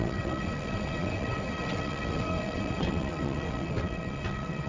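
Steady jet turbine whine and rush from a parked Airbus A320 on the apron, several high tones holding level throughout. Faint knocks of footsteps on metal air stairs come about once a second.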